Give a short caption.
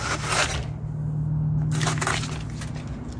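Cardboard and masking-tape template being peeled off a fabricated aluminium part: tape tearing and cardboard crinkling, with a few louder scrapes, over a low steady hum.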